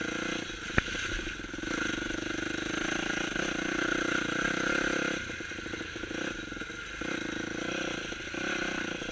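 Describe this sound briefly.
Dirt bike engine running under a riding load, its pitch rising and falling with the throttle.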